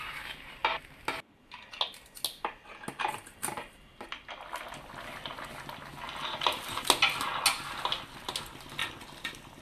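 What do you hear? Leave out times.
Metal spatula scraping and clinking against a wok as whole crabs are stirred through a boiling butter and evaporated-milk sauce, in a run of irregular knocks and scrapes.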